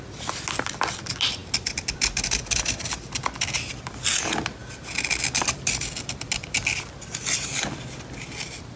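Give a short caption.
Utility knife blade shaving a block of crunchy pressed powder: dry scraping with frequent sharp crackles and snaps as flakes break off and fall.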